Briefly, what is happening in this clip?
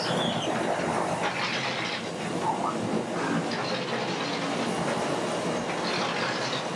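Inclined chain-and-flight coal conveyor running, carrying coal up to a steam locomotive's tender: a steady, loud clattering din with a few short squeaks.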